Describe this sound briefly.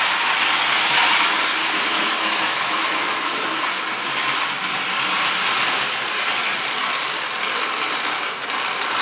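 Circa-1930 Lionel #253 O-gauge electric locomotive running a lap of tinplate track, its motor gearing and wheels making a steady mechanical whirr.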